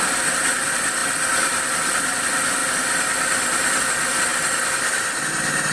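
Metal lathe machining a new hydraulic cylinder gland, the cutting insert working the spinning part: a steady high-pitched hiss and whine of the cut, with a low hum joining about five seconds in.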